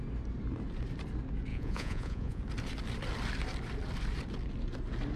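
Foil-lined paper sandwich wrapper crinkling and being crumpled by hand, densest from about one and a half seconds in to near the end, over a steady low rumble.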